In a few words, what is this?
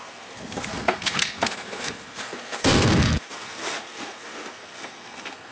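gunshot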